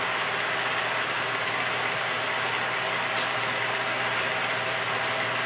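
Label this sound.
lathe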